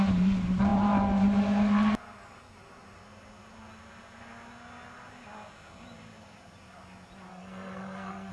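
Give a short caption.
Rally cars at full throttle on a special stage.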